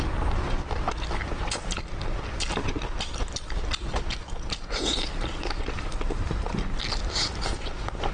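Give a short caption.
Loud close-miked chewing and lip-smacking of someone eating braised meat on the bone, a dense run of wet clicks and smacks.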